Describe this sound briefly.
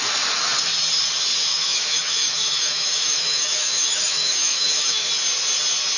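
Angle grinder grinding a metal block held in a vise: a loud, steady, high-pitched grinding hiss with a whine running through it. The level drops briefly a handful of times.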